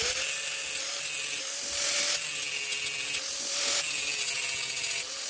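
Angle grinder running steadily while it grinds down the battered, burred teeth of a Minsk motorcycle's steel clutch basket to level them. The grinding hiss swells and fades several times as the disc is pressed onto the metal and eased off.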